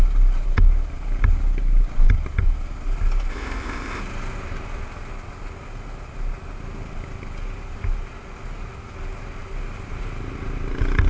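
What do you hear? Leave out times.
Kawasaki KLR 650's single-cylinder four-stroke engine running steadily as the bike rides a gravel dirt road, with a low rumble underneath.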